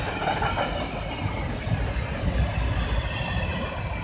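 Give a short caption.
Double-stack intermodal container train rolling past close by: the steady noise of the well cars and their wheels on the rails, slowly getting quieter.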